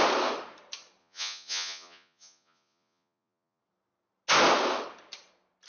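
Two shots from a Rigby Highland Stalker bolt-action rifle in 7x57 Mauser, about four and a half seconds apart, each dying away in a short ring. After each shot come several quick metallic clacks of the Mauser bolt being worked to eject the case and chamber the next round.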